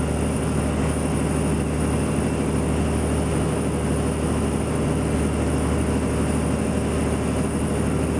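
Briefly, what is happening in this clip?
Fishing boat's engine running steadily: a low, even drone with a thin high whine above it.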